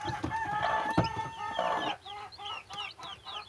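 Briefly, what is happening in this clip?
Newly hatched chicks peeping continuously in short high chirps.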